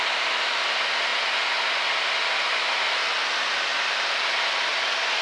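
Mooney single-engine piston airplane in cruise flight, heard from inside the cabin: the engine and propeller make a steady, even rushing hiss with a faint hum under it.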